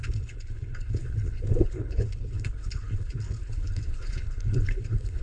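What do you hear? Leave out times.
Muffled underwater sound from a camera in its waterproof housing: a steady low rumble of moving water with irregular bursts of bubbling and gurgling.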